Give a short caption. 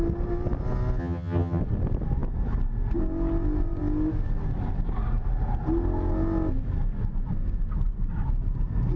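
Porsche 718 GT4's naturally aspirated flat-six engine at full effort through an autocross run, heard from inside the cabin: the revs climb, drop off, and climb again over and over as the car accelerates between cones and lifts or brakes for the turns.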